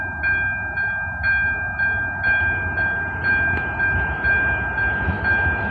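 Railway level-crossing warning bell ringing steadily, about twice a second. About halfway through, the rumble of an approaching train starts to grow beneath it.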